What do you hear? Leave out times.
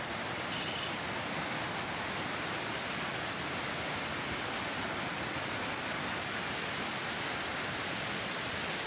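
A river in flood, its churning, muddy torrent rushing past in a loud, steady wash of water noise.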